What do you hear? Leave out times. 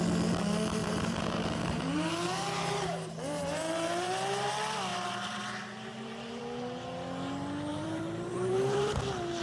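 Toyota Supra's heavily boosted, nitrous-fed 2JZ inline-six launching down a drag strip at full throttle, its pitch climbing and dropping back at each gear change.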